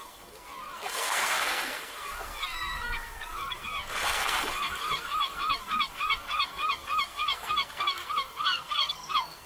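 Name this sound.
bird flock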